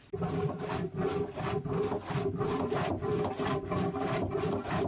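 Hand-pumped marine toilet being pumped quickly: a rhythmic rasping stroke about three times a second, starting abruptly just after the start. The toilet is blocked, so the pump is working against the blockage.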